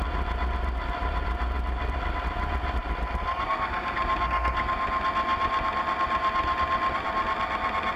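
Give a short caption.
Radio-controlled model tug's drive motor and Voith Schneider propeller gearing, heard through the hull, running with a steady whine of two tones over a low rumble.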